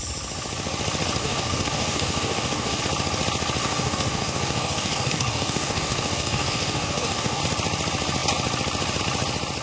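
Small engine-driven rice thresher running steadily while threshing, its engine giving a fast, even beat.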